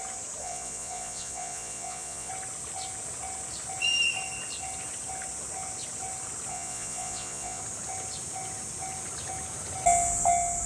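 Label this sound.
crossing bell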